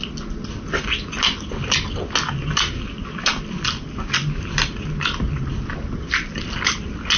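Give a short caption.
A person chewing and biting food.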